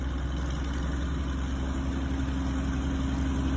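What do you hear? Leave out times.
Old heavy machinery engines running steadily.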